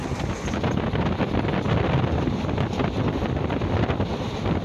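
Passenger train carriage in motion: wind buffeting the microphone over the steady rumble and rattle of the wheels on the rails.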